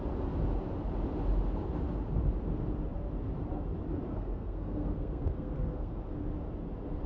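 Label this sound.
subway train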